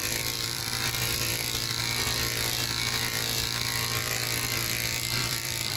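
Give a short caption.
Corded electric dog grooming clippers, fitted with a #5 blade, running with a steady hum as they are drawn through the curly coat of a Portuguese water dog's muzzle and cheek.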